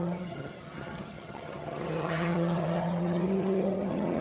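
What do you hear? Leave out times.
WTCR touring cars' 2.0-litre turbocharged four-cylinder engines under hard acceleration.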